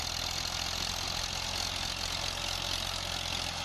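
Massey Ferguson 240 tractor's three-cylinder diesel engine running steadily under load while it tows another tractor and its loaded trolley.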